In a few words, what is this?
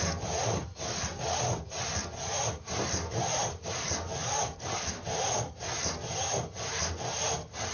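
hand saw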